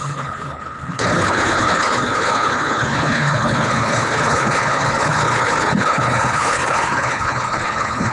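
Diesel engine of a backhoe loader running steadily while it carries palm fruit bunches in its front bucket. The sound jumps suddenly louder about a second in.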